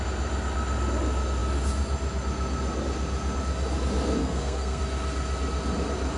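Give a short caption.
CSX six-axle diesel locomotive moving slowly at the head of a high-and-wide load train.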